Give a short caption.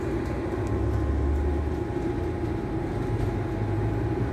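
Double-decker bus heard from inside its upper deck: a steady engine drone with road rumble, and a deep low rumble that swells louder several times.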